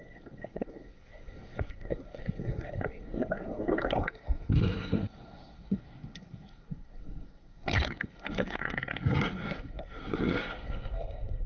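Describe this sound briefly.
Water sloshing and gurgling around a spearfisher's underwater camera, coming in irregular spells.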